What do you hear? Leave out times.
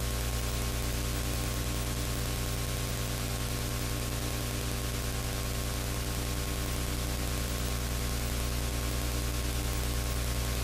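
Steady electrical mains hum with a stack of overtones under an even hiss, unchanging throughout.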